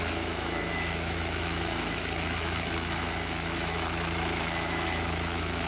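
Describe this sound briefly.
Turbine helicopter running on the ground with its rotor turning: a loud, steady, pulsing low hum.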